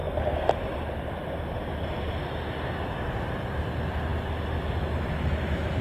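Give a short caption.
RAF Tornado GR4's twin RB199 turbofan engines running at low power as the jet taxis on the ground, heard from a distance as a steady, even noise heavy in the low end.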